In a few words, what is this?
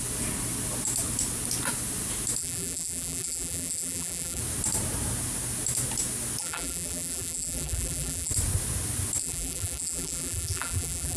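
computer mouse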